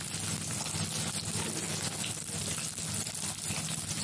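Chopped onion sizzling and crackling in hot oil in a metal kadhai, the onion frying for the tempering. A low steady hum runs underneath.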